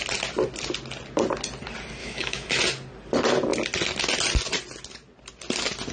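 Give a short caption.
Foil wrapper of a 2020 Playoff football card pack crinkling and tearing as it is ripped open by hand, in several irregular bursts.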